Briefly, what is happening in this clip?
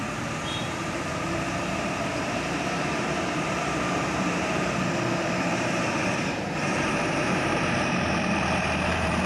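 Road traffic on a hairpin bend.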